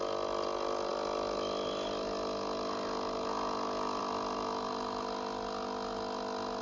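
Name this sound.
espresso machine pump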